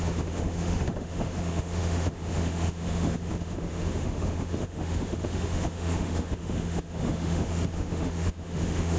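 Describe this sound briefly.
Newly repaired Tohatsu outboard motor running steadily, driving a small aluminium jon boat under way, with wind noise on the microphone.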